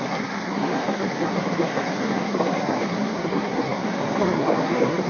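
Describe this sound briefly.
Passenger train passing close by at speed.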